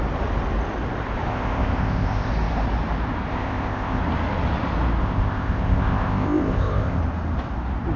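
Road traffic, cars and a van, moving through a junction over a steady low rumble, with one car passing close and loudest about five and a half seconds in.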